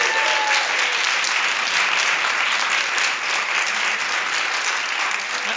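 An audience clapping steadily.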